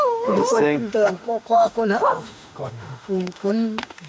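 A long, high held call that wavers and falls away a fraction of a second in, then voices talking back and forth.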